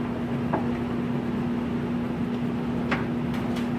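A steady machine hum with a low tone, under a few brief scratches and rustles of a crayon coloring on a hand-held sheet of paper, most of them near the end.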